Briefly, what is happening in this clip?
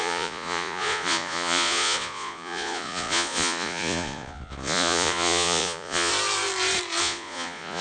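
Ford Mustang drift car's engine revving up and down over and over as it drifts, with the screech of the spinning rear tyres.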